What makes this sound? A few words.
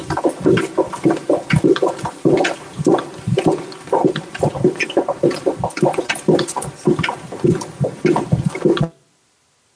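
footsteps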